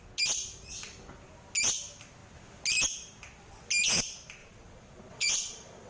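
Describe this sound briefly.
Lovebird calling.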